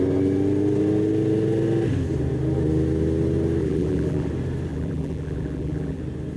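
Honda CBF1000F inline-four motorcycle engine accelerating. Its pitch rises, drops at an upshift about two seconds in, then climbs again before the sound fades away.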